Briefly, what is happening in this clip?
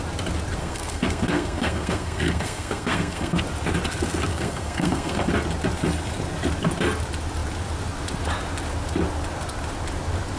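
Irregular wooden knocks and light clicks as split firewood is handled and fed into a small titanium wood-burning stove, coming in clusters with pauses between. A steady low hum runs underneath.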